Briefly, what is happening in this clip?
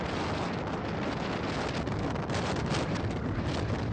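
Strong wind blowing across the microphone: a loud, steady rushing that flutters in quick gusts.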